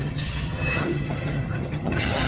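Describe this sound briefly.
Loaded centerbeam flatcars rolling slowly past, their steel wheels squealing high against the rail over a low rumble of the wheels on the track. The squeal eases briefly.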